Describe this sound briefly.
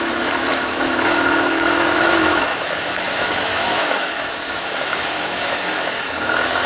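Hartford VR150's 150cc single-cylinder air-cooled engine running under way on a rough gravel track.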